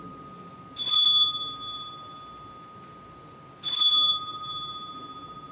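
Altar bell rung twice, about three seconds apart, each strike a clear ring that fades slowly. It marks the elevation of the chalice at the consecration of the Mass.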